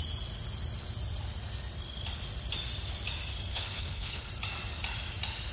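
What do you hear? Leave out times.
Insect chorus.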